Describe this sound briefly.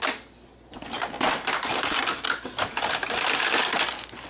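Cardboard advent calendar door being torn open and a small plastic bag handled: a few light clicks.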